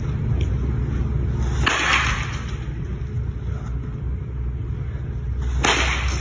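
Baseball bat hitting a soft-tossed ball twice, about four seconds apart, each a sharp crack with a short noisy tail. A steady low hum runs underneath.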